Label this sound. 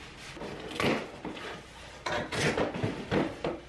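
cardboard box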